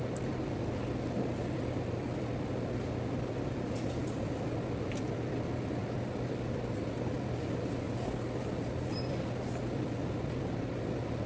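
Steady low hum over an even rumbling background, with a few faint light clicks.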